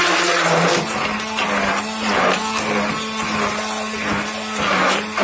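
Hand-held immersion blender switched on suddenly, its motor whirring steadily as it purées roasted aubergine with yogurt; the pitch steps up a little after about a second. Sharp knocks of the blender head against the glass bowl come through, most often near the end.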